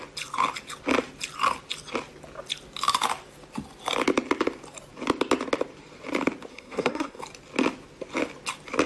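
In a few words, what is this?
ice chewing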